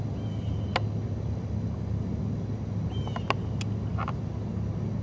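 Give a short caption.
Open-air golf-course ambience.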